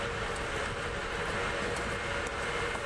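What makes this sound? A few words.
boat engine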